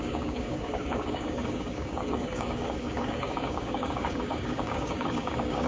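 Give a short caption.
Thick tomato sauce boiling in a saucepan: faint, steady bubbling with many small pops.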